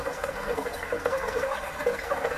Ottange, France - A singing pipe
In an underground mine, the sound of a singing pipe, water is flowing inside.
27 May 2015, ~21:00